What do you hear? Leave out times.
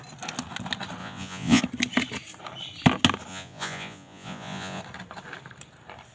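Dry cattle-feed pellets rattling and clicking in a plastic bucket as a hand stirs a white powder into them, with a few sharper knocks along the way.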